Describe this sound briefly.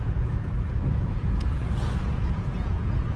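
Steady low road and engine rumble inside the cabin of a moving car, with a couple of faint clicks.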